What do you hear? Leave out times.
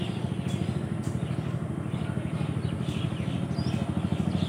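A steady low mechanical hum with a fast even pulse, with a few short high bird chirps scattered over it.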